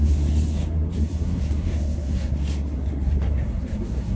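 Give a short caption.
Steady low rumble inside a parked car's cabin.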